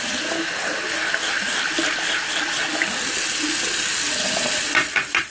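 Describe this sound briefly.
A few sharp clicks and knocks.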